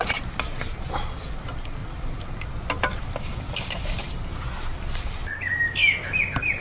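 Birds chirping in the background, with scattered sharp clinks of metal cutlery against steel camping plates as food is served; a run of chirps comes about five and a half seconds in.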